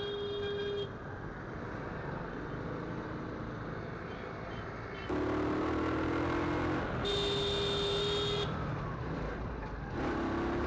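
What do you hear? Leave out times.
Riding a motorcycle through busy city traffic: a constant rush of wind and road noise with engines, and vehicle horns honking several times in short held blasts.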